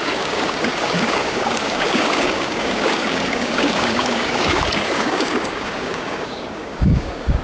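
Shallow creek water running and splashing close by, with hands and a brown trout being released in the current. Two short low thumps near the end.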